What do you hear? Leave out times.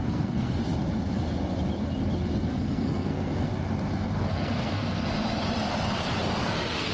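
Large coaches and a truck passing on a road.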